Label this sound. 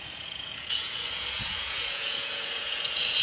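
power tool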